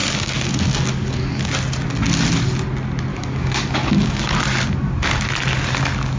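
Clear plastic deli bag of sliced cooked ham crinkling in irregular bursts as it is handled to pull out another slice. It is loudest in the first half-second, with further short crinkles later on, over a faint steady low hum.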